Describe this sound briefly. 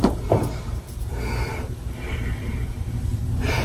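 A person sniffing a small scented jar held to her nose: soft sniffs.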